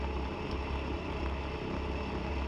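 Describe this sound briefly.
Off-road dune buggy engine running loud and steady as the buggy drives across sand dunes, its pitch holding nearly constant throughout.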